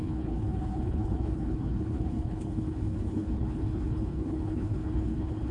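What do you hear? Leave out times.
Boeing 737 MAX 8's CFM LEAP-1B jet engines running in flight, heard inside the cabin by the window over the wing: a steady roar with a constant hum.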